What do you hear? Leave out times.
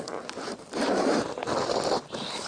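Parcel packaging being torn and ripped open by hand: rapid, zip-like ripping and scraping in three bursts, with quieter rustling between them.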